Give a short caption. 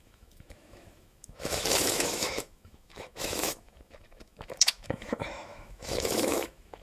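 Slurping ramyeon broth from a bowl held at the lips.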